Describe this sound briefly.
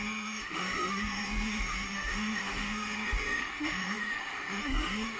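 Kawasaki 85cc two-stroke motocross bike engine revving hard.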